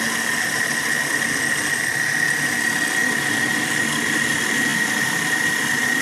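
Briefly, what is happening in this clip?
Homemade lathe milling attachment running, its motor-driven end mill cutting into a metal bar held in the lathe chuck: a steady high whine over even machine noise.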